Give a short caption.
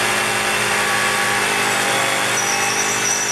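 SDS hammer drill boring a hole into a 6-inch concrete floor slab, running steadily.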